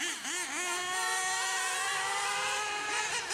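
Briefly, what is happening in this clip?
Several small glow-fuel (nitro) engines of radio-controlled racing cars running at high revs together. Their pitch rises and falls as the throttles are worked.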